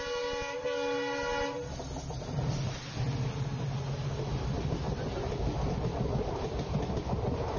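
Diesel locomotive air horn (an Indian Railways WDP4D) sounding one long blast of about two seconds, followed by the steady rumble and wheel clatter of a passing train close alongside, heard from a moving train.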